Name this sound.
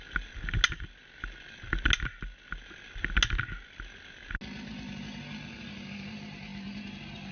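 chainsaw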